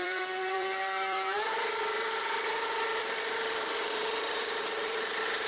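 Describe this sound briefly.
Motorcycle engine held at high revs during a fire burnout, the rear tyre spinning in flames on the pavement.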